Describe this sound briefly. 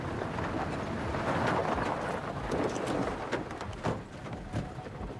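Nissan pickup trucks sliding to a stop on a gravel track.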